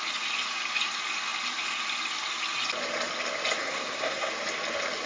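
Bathroom faucet running steadily into the sink, its tone shifting slightly about halfway through.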